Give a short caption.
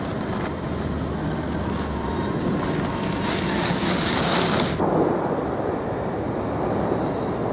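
Steady outdoor rush of wind and waves with a Traxxas TRX-4 RC rock crawler's small electric motor and drivetrain whining faintly as it climbs.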